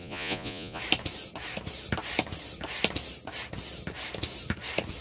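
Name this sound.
air pump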